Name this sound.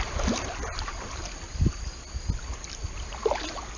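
kayak paddle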